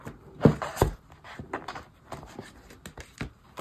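Handling noise of a cardstock mini-album folio on a wooden tabletop: a few soft knocks and light paper rustles and clicks, the loudest knock about a second in, as it is squared up and laid flat.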